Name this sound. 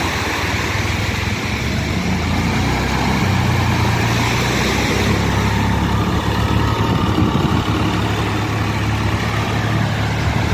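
tractor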